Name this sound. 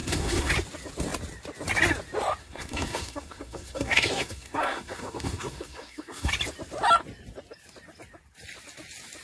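junglefowl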